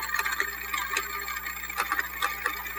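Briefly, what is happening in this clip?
Radio Shack Armatron toy robot arm working: its single battery motor and plastic gearbox make a quiet, steady whir under irregular clicking from the gears as the arm turns and the gripper lifts.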